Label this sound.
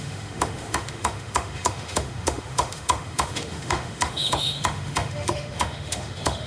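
cleaver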